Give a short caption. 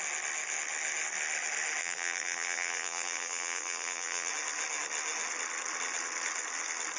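Miniature dynamo-style electric motor driving a scale-model drill press through a flat belt, running with a steady high whir.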